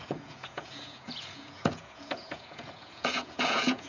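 Solar-panel wire rubbing and scraping against the edge of a drilled hole in a van roof as it is fed down inside, with scattered light knocks and a longer stretch of scraping near the end.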